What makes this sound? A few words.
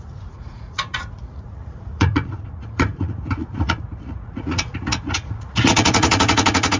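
impact wrench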